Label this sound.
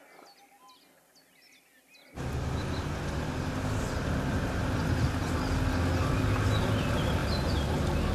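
car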